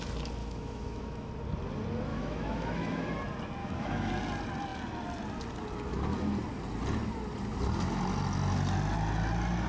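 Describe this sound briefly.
Toyota 8FGU15 LPG forklift engine revving up and down as the truck drives back and forth, with a whine that rises and falls in pitch with each rev.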